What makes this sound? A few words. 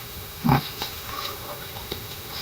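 animal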